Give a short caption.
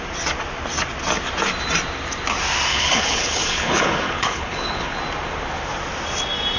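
Old body seam sealer being peeled by hand off a car hood's inner panel.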